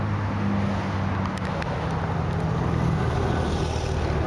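2007 Chevrolet Impala LT's 3.5-litre V6 idling steadily, heard close to the muffler and tailpipe.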